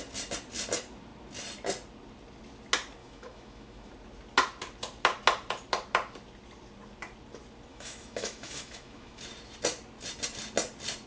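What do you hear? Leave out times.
Plastic squeeze bottle of Korean bibim noodle sauce being squeezed out over a bowl of noodles, making runs of rapid crackling clicks with short pauses between squeezes.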